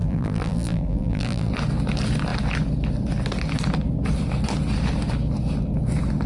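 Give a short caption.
Clear plastic bag crinkling and rustling as hands open it and dig among the homemade cornstarch chunks inside, with many scattered sharp crackles.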